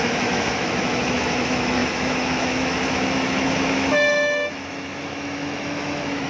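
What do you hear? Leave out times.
Steady engine and road noise in the cab of a moving Rajadhani AC bus, the engine note climbing slowly as it gathers speed.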